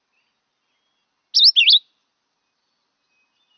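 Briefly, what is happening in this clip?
Philadelphia vireo singing.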